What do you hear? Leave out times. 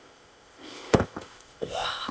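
Scattered handling knocks and taps as the camera is picked up and repositioned.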